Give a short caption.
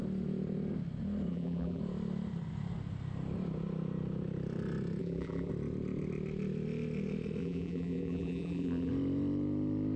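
Single-cylinder 125 cc mini-bike engine heard on board while riding.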